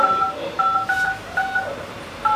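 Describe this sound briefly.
Smartphone keypad touch-tones (DTMF) as a phone number is dialed: about seven short two-note beeps at uneven intervals, one per key pressed.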